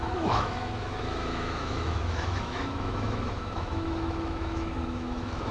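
Honda XRE300 single-cylinder motorcycle engine running at low revs while riding slowly down a rough, rocky dirt track, a steady rumble. A brief burst of noise near the end is louder than the engine.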